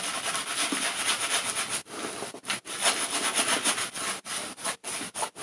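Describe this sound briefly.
Person Special Solingen straight razor scraping through lathered stubble, a rasping sound in short repeated strokes with brief pauses between them.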